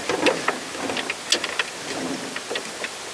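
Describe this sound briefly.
Light clicks and taps of small ignition-linkage parts being fitted by hand into a Ford F-150 steering column.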